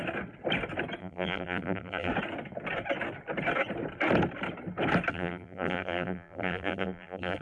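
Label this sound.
trampoline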